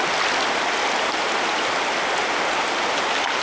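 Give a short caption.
Steady rush of a shallow, fast river running over gravel and stones.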